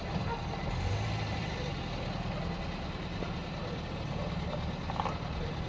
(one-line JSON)
{"title": "Niebla, Valdivia, Los Ríos, Chili - LCQA AMB NIEBLA FROM TOP EVENING LARGE DOGS REVERB CAR PASSING AIRY MS MKH MATRICED", "date": "2022-08-24 20:00:00", "description": "This is a recording of Niebla from a top hill during evening. I used Sennheiser MS microphones (MKH8050 MKH30) and a Sound Devices 633.", "latitude": "-39.87", "longitude": "-73.39", "altitude": "106", "timezone": "America/Santiago"}